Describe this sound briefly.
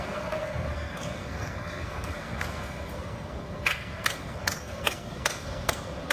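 Badminton rackets hitting a shuttlecock.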